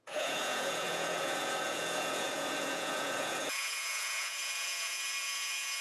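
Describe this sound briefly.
Cordless Milwaukee M18 Fuel Sawzall with a Diablo carbide-tipped reciprocating blade sawing through a 4-inch steel pipe, the pipe ringing in high tones as the blade cuts.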